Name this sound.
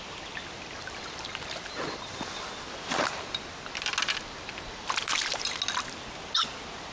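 fish splashing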